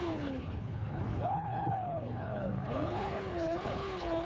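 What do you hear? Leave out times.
Yamaha YZF-R1 sport bike revving hard during a burnout, its engine note rising and falling again and again.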